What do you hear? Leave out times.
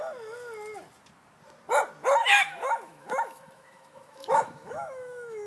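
Dogs barking in short, irregular barks, a few in quick runs, with two longer whining yelps that slide down in pitch.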